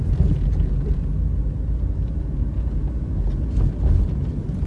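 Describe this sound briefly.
A car driving slowly along a winding road: a steady low rumble of engine and tyres, with a few short knocks and rattles scattered through it.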